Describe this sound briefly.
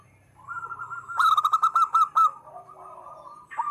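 Zebra dove (perkutut) singing.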